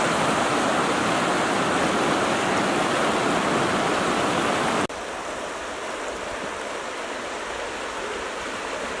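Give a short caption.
Shallow river rushing over rocks in rapids, a steady rush of water.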